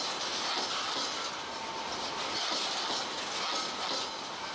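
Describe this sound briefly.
Loaded coal hopper wagons of a freight train rolling past, their steel wheels clattering over the rail joints.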